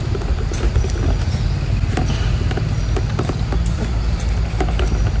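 Macaque chewing ripe mango close to the microphone: irregular wet smacks and clicks of biting and chewing, over a steady low rumble.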